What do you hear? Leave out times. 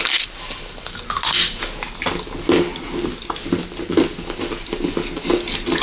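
Close-miked eating sounds: food being bitten and chewed, with irregular crisp crunches and clicks.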